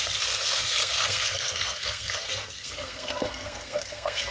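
Tap water running into a plastic bowl of rice in a stainless steel sink, with a hand swishing the grains to rinse them.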